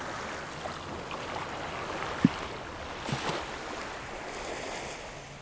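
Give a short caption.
Small waves lapping at a sandy river shore, swelling and easing.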